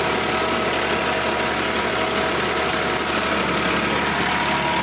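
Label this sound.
tractor engine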